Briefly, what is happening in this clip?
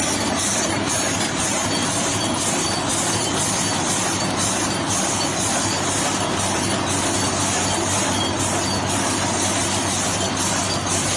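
Automatic flow-wrapping packaging machine running steadily while packing single plastic spoons.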